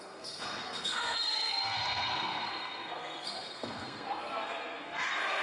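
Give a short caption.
Basketball bouncing on a wooden gym floor while players and spectators shout, in a large sports hall.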